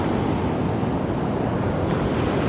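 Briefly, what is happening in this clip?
Surf washing in over the sand, a steady wash of foam and shallow water, with some wind on the microphone.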